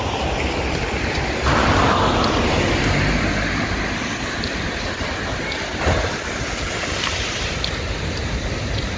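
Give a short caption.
Ocean surf washing over a rocky shoreline, with wind rumbling on the microphone.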